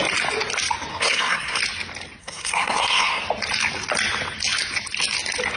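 A dog licking and smacking its lips: wet mouth clicks and slurps in irregular runs, with a short pause about two and a half seconds in.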